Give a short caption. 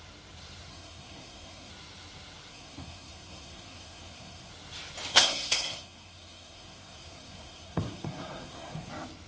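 Water boiling in a saucepan on a gas stove, with scattered clicks and knocks as chopped onion, garlic, green chillies and leaves are scraped off a plate into the pot.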